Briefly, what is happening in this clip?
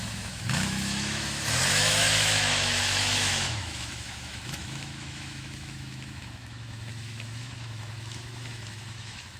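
ATV engine revving as the quad is ridden over snow and mud, its pitch climbing and falling several times with the throttle.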